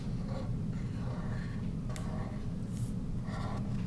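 Felt-tip marker drawing curved petals on paper held on a clipboard: faint scratching and squeaking strokes over a steady low hum, with one sharp click a little past halfway.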